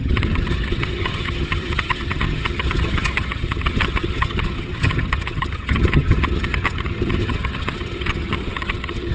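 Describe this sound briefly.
Yamaha enduro motorcycle engine running under way on a rough trail, heard through a GoPro housing, with many short knocks and rattles from the bike over the bumps.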